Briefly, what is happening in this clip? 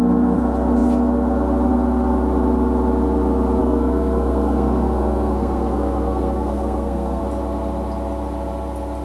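A large gong ringing and slowly dying away.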